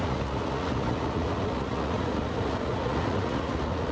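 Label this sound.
machinery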